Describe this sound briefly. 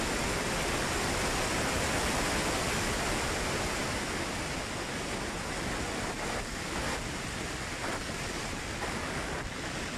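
Steady rush of airflow over a camera mounted on a gliding electric R/C sailplane, with the motor off and its folding propeller folded.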